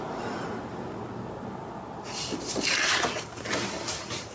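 Large sheets of patterned scrapbook paper rustling and sliding as they are lifted off a cutting mat, a brief burst of rustling starting about halfway through and loudest a little after.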